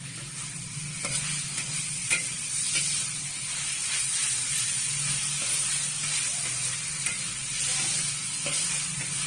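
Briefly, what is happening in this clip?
Diced pork sizzling in hot oil in a wok while a metal spoon stirs it, with frequent scrapes and clinks of the spoon against the pan.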